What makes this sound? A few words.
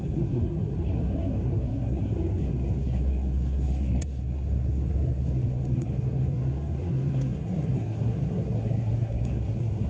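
bus engine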